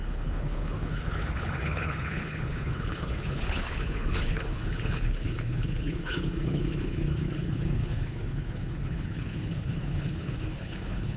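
Busy street traffic running past in a steady low rumble, with a few clicks and knocks around the middle and a brief high beep a little past halfway.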